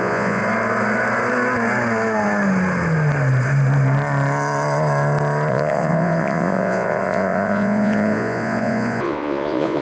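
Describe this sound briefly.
Rally car engine running at high revs.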